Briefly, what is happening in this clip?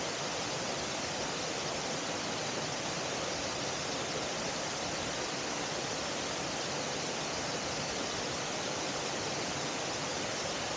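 Steady rush of stream water pouring over a low check-dam weir into a pool, an even unbroken noise.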